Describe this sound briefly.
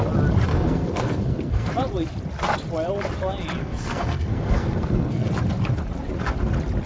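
Wind buffeting the microphone and water slapping against the hull of a small metal boat under way on choppy water, a steady low rumble broken by frequent short splashes.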